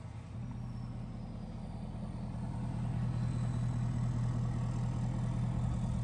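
Ford Super Duty pickup's engine idling steadily. It gets louder about half a second in and a little more toward the middle.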